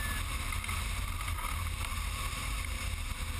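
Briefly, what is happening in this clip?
Steady wind rushing over the microphone of a hang glider's camera in flight, a heavy low rumble. Under it a hang glider variometer beeps faintly and repeatedly, its pitch wavering up and down.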